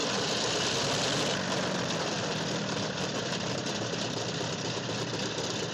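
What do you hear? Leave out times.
A loud engine running.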